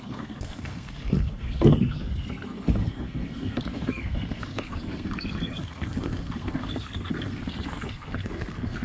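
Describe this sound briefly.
Kayak under way on calm water: a steady low wash of water along the hull.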